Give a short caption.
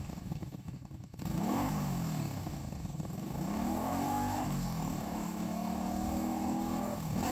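Honda VTZ250's 250 cc V-twin engine idling steadily.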